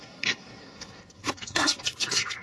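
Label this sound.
handling parts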